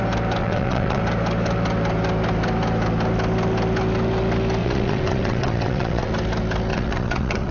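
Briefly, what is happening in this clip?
Antique farm tractor engine chugging steadily with an even beat from its firing pulses as it pulls a plow through the soil.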